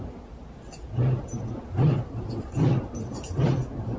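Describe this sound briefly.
Lightsaber with a Nano Biscotte soundboard being spun in repeated twirls.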